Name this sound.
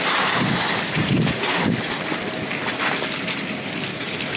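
rustling leaves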